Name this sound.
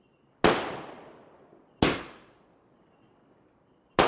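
fireworks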